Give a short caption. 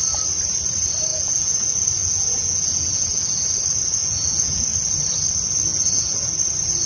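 Evening chorus of crickets: a steady, high-pitched continuous trill.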